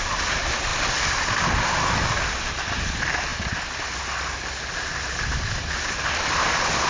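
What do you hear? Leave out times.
Skis hissing and scraping over rough, tracked snow on a downhill run, with wind buffeting the microphone.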